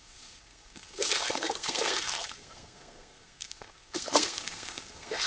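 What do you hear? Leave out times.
A hooked roach splashing at the water's surface as it is reeled in to the bank: a few short splashes.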